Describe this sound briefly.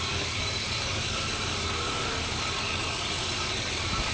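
Freight train's hopper cars and boxcars rolling past on the rails: a steady, even rolling rumble, with faint thin tones coming and going over it.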